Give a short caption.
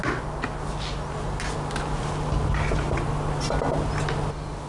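Hands working inside a plastic bucket, pressing an LED strip into place and handling its wires: scattered clicks and plastic knocks.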